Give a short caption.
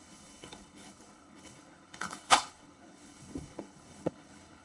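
A few light clicks and knocks from a cordless hair clipper and a plastic blister pack being handled on a tabletop.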